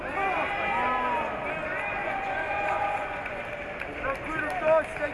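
Several voices shouting at once over the hall's background noise, calling out over one another, with a few short, louder shouts near the end.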